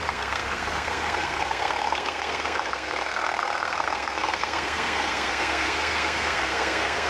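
Cessna 172's piston engine and propeller running at takeoff power, heard inside the cabin as a steady, loud drone that grows slightly louder as the plane accelerates down the runway.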